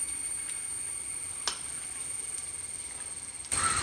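Spring rolls deep-frying in hot oil in a small pan: a faint, even sizzle with scattered light ticks and one sharper click about one and a half seconds in. Near the end the sizzle suddenly becomes louder.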